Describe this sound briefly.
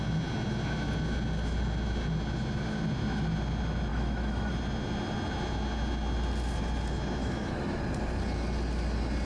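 Interior ride noise of a BART train at speed: a loud, steady rumble with a low hum.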